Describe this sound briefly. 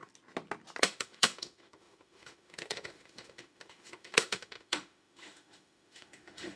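Plastic snap clips of a Dell Inspiron 1440 laptop's screen bezel popping loose as the bezel is pulled off the display lid by hand: sharp, irregular clicks and snaps.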